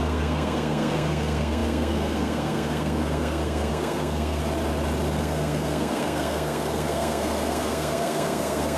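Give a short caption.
Heavy rain pouring down steadily, over a low humming rumble from a departing Indian Railways passenger train as its coaches roll away.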